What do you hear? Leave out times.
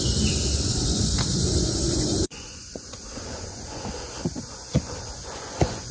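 Steady high-pitched insect chorus of a tropical forest.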